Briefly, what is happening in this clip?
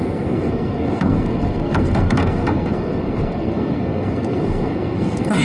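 A few short, sharp knocks and bumps, about five in all, over a steady low rumble. The knocks are typical of handling gear in a small boat.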